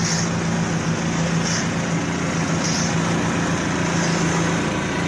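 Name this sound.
diesel engine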